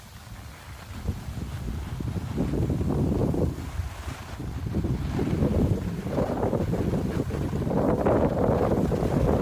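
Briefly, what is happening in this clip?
Wind rushing over a phone's microphone while skiing downhill, mixed with the sound of skis sliding on snow.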